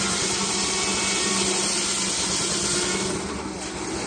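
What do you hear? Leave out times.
Large belt-driven circular sawmill blade spinning and sawing a log. There is a loud high hiss while the blade is in the wood.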